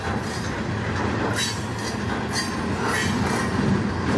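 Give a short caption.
Freight cars of a manifest train rolling past at close range: a steady loud rumble of steel wheels on rail.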